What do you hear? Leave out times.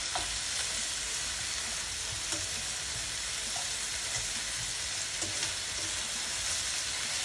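Pork hock pieces sizzling steadily in hot oil in a nonstick frying pan with onion and ginger, being seared to golden brown. Metal tongs click and scrape against the pan a few times as the pieces are turned.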